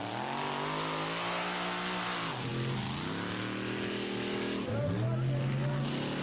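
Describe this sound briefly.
Mega mud trucks' engines revving hard, the pitch climbing and dropping again and again as the trucks power through the mud course, one run after another.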